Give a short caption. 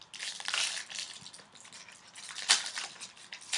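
Foil wrapper of a 2015-16 Upper Deck O-Pee-Chee Platinum hockey card pack being torn open and crinkled by hand.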